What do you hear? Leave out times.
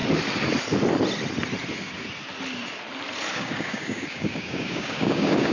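Electric radio-controlled race trucks with 13.5-turn brushless motors running laps, their high motor whine rising and falling in pitch again and again as trucks pass.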